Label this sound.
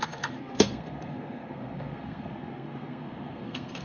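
ramekins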